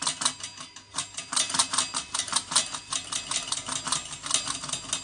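Stovetop kettle rattling: a fast, irregular clatter of metallic clicks over a low steady hum, starting abruptly just after the start.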